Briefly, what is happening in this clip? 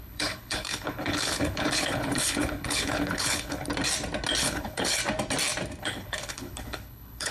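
Wrench and socket tightening nuts onto threaded stainless steel rods: irregular metal clinks and scraping.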